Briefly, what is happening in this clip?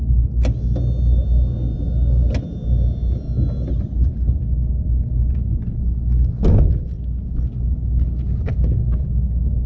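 A vehicle engine idles with a steady low rumble under a long run of irregular sharp clicks, as a hand tool works the headlight aim adjusters.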